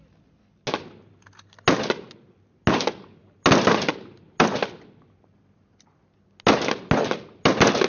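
Rifle fire: about nine single 5.56 mm rifle shots, each a sharp crack, spaced irregularly from half a second to two seconds apart, with a couple of quick pairs. These are aimed shots fired on command during a qualification course of fire.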